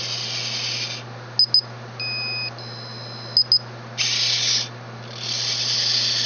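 Small wheeled maze-solving robot's drive motors whirring, then falling quiet for two short high-pitched beeps, a longer lower tone and a higher tone, and two more short high beeps, after which the motors whir again. The paired high beeps signal that the robot has stopped to get an instruction from its genetic algorithm.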